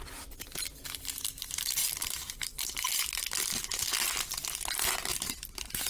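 Foil wrapper of a 2013 Panini Certified football card pack crinkling and tearing open, with several sharper, louder rips about three to five seconds in.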